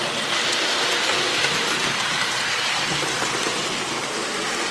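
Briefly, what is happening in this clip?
Hornby OO-gauge Hogwarts Express model locomotive (5972 Olton Hall) with its coaches running on the layout track: a steady running noise of the electric motor and wheels on the rails.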